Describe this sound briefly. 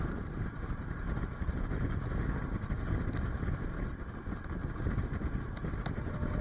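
Suzuki XF650 Freewind's single-cylinder engine running at road speed, heard with wind rushing over the chest-mounted camera's built-in microphone.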